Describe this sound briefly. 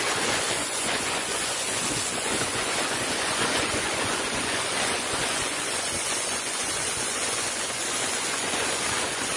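Compressed-air onion peeling machines hissing steadily as air blasts the skins off the onions.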